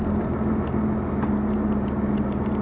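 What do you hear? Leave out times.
Expedition vehicle's engine running steadily as it drives along a rough dirt track.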